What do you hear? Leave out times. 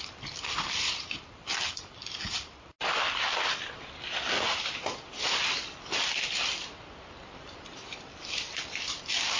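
Footsteps crunching on dry leaf litter and brushing through ferns, growing fainter and sparser as the walker moves away.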